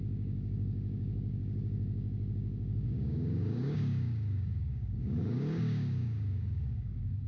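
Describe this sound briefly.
Turbocharged car engine started through a newly built stainless-steel exhaust with a catalytic converter.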